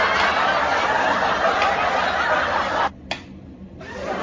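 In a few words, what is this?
laughter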